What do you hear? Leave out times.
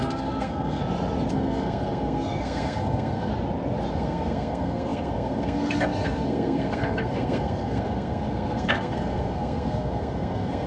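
Steady low rumble throughout, with a few faint clicks and taps of an oxygen sensor being fitted into the exhaust pipe by hand.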